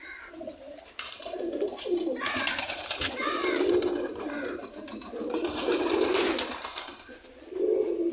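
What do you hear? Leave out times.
Domestic pigeons cooing over and over, in low rolling coos one after another.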